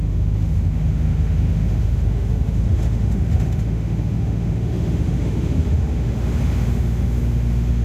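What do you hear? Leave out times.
A MAZ-226 midibus's diesel engine drones steadily while the bus is under way, heard from inside the cabin with road noise.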